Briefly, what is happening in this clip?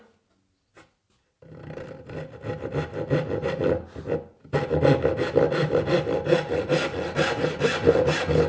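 Brass-backed dovetail saw cutting the pins of a through-dovetail joint by hand, steady back-and-forth strokes in the hardwood board. It runs in about five stretches of sawing with short pauses between cuts.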